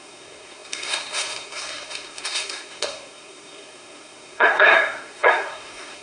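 Kitchen tongs scraping in the air fryer basket while picking up jalapeno poppers, then clacking against the basket and a serving dish: a soft scrape for a couple of seconds, a sharp click, then three loud knocks about four and a half seconds in, the middle one the loudest.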